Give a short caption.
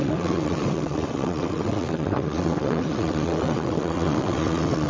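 KTM motorcycle engine running under way as the bike is ridden.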